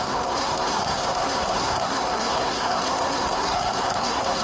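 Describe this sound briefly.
A steady, unchanging machine-like hum with a fast, even pulse.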